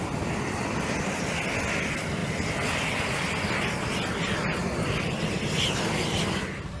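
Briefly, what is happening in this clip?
Propane heat torch and asphalt mixer burner running with a loud, steady rushing hiss over a low engine drone.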